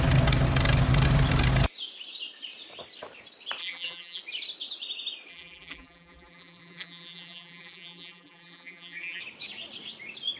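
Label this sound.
tractor engine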